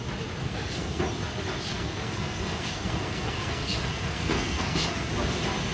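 Steam locomotive running slowly towards the listener, a steady low rumble with soft hissing beats about every half second to second, growing gradually louder as it approaches.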